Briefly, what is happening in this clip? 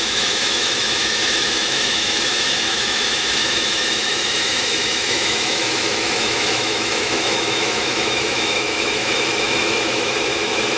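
Avro Vulcan's Rolls-Royce Olympus turbojets run at high power during an engine ground run, heard from inside the cockpit.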